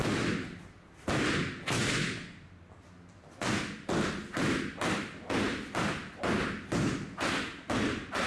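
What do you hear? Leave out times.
Sjambok whip slapping a hanging heavy bag in continuous flow: a few spaced strikes.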